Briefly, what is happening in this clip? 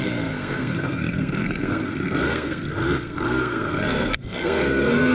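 Kawasaki KX250 dirt bike engine revving up and down repeatedly under load on the muddy trail, the pitch swinging with each twist of the throttle.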